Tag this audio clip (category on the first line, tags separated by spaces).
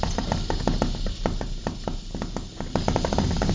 Sound effects > Other mechanisms, engines, machines
steam boiler engine field-recording furnace machine mechanical